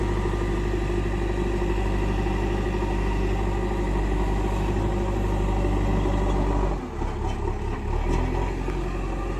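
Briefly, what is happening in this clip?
JCB 3DX backhoe loader's diesel engine running under load while it works the loader.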